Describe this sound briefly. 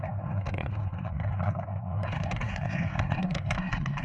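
Hand-pumped railway velocipede rolling along the track: its wheels rumble steadily on the rails, with frequent sharp clicks and knocks from the wheels and pump-lever drive.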